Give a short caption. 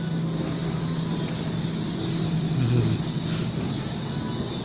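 Steady low mechanical hum of a large store's background.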